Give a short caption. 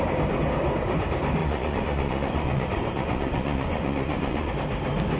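Local diesel railcar running at speed through a tunnel, heard from inside the cab: a steady, loud rumble of engine and wheels on the rails.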